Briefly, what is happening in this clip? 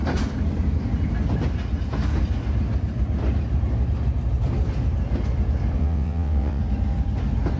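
Passenger train coaches rolling into a station, heard from an open coach door: a steady low rumble with the wheels clicking irregularly over rail joints and points.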